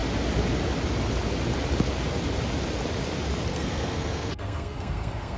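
Heavy rain pouring onto a flooded street, a steady hiss of rain and water. About four seconds in it cuts suddenly to a duller, lower rushing noise.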